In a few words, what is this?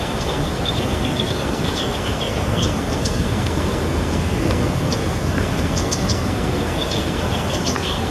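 honey bee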